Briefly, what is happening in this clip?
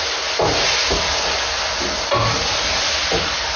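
Chicken pieces frying in oil in a karahi, a steady sizzle.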